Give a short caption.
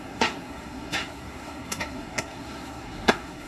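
A slotted metal spatula scraping and knocking against a non-stick frying pan as it stirs a chunky tomato sauce.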